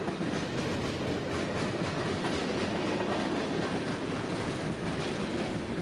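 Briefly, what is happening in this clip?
Long mixed freight train of tank cars, boxcars and covered hoppers rolling past close by: a steady rumble of steel wheels on the rails with many repeated clicks.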